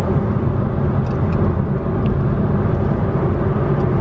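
Steady rumble of road and engine noise from a car driving at speed, heard from inside the cabin.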